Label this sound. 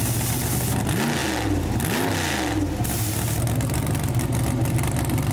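car engine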